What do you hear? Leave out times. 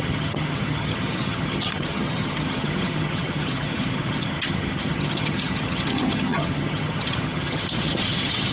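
Steady, high-pitched insect chirring, like crickets or cicadas, with scattered light clicks and taps over it.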